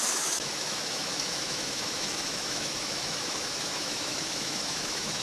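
Water rushing steadily through a breach in a beaver dam, a constant stream-like noise; its brighter hiss drops away about half a second in.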